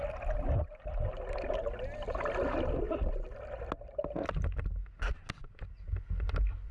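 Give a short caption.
Water churning and gurgling around an underwater camera.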